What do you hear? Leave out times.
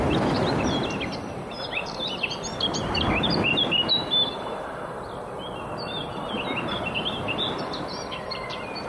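A chorus of small birds chirping and singing over a steady wash of waves on a shore.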